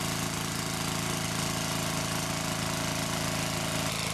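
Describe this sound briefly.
Small petrol engine of a portable water pump running steadily at a constant speed, with a rattly engine note, as it draws pond water up through its suction hose.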